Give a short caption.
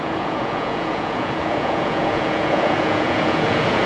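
A diesel multiple-unit passenger train running past close by along the platform.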